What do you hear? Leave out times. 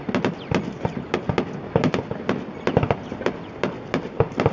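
Aerial fireworks shells bursting in quick succession.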